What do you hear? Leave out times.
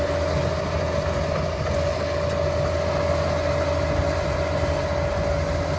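Liebherr PR 746 crawler dozer's diesel engine running hard under load as it pushes dirt, with a steady high whine over the deep rumble and the steel tracks clanking.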